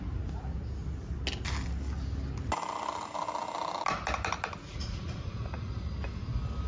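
Kitchen utensils clicking and clinking against a ceramic bowl and a glass over a low steady hum, with a quick cluster of sharp clicks about four seconds in.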